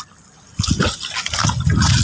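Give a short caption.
Shallow sea water lapping and trickling among rocks at the shoreline.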